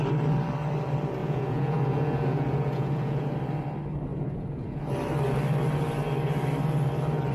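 1969 Ski-Doo Olympique's 320cc single-cylinder two-stroke engine running steadily under way. The sound dips and turns muffled for about a second, roughly four seconds in, then comes back.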